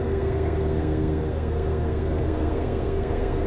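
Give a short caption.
Single-engine light plane's piston engine and propeller running steadily at full takeoff power during the takeoff roll, a loud, even drone heard from inside the cockpit.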